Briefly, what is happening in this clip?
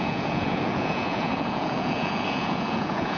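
PZL Mi-2 helicopter hovering close by: steady loud rotor noise with a constant high whine from its twin turboshaft engines.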